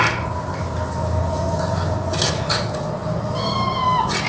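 Cats playing: a single short, high-pitched meow about three and a half seconds in, dropping in pitch at its end. Around it, a few sharp clicks, the loudest just after the start.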